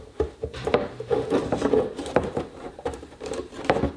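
Irregular clicks and knocks of hard 3D-printed plastic airboat parts being handled and fitted together.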